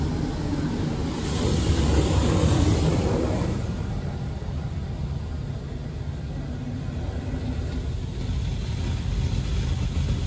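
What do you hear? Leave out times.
Belanger Vector Rapid Wash in-bay automatic car wash spraying the car, heard from inside the cabin: a steady low rumble.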